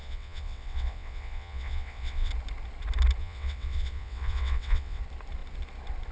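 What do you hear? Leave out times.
Bicycle riding down a dirt trail heard from a helmet camera: wind buffeting the microphone as a heavy, uneven low rumble, with scattered knocks and rattles from the bike rolling over the rough dirt.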